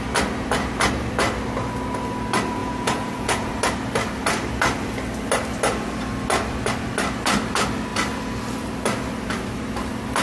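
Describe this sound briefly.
Wooden spatula knocking and tapping against a skillet while scrambling eggs.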